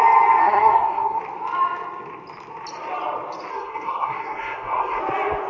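Basketball game in a gym: the crowd and players' voices rise briefly and then die down, and near the end a basketball is dribbled a few times on the hardwood court.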